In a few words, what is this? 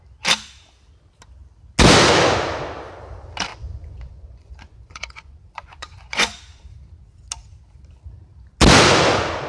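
shotgun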